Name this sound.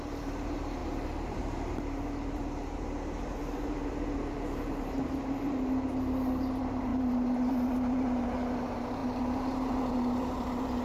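vehicle engine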